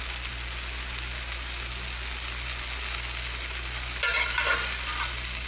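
Pancakes sizzling faintly on an electric griddle over a steady low hum, with two sharp metallic clinks from the metal spatulas about four seconds in.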